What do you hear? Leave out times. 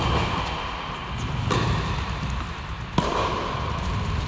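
Tennis rally on an indoor hard court: sharp knocks of racket strikes and ball bounces at irregular intervals, echoing in a large covered hall.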